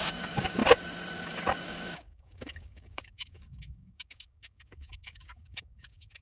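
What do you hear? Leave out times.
Welding on a steel square-tube cart frame: a steady electric buzz with crackle in several bursts, separated by knocks and clanks of steel.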